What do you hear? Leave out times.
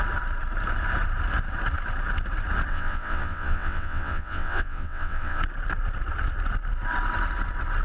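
Vaterra Twin Hammers RC rock racer driving over dirt, heard from a camera mounted on the truck: a steady whine from its electric motor and drivetrain over a heavy rumble from the tyres and chassis.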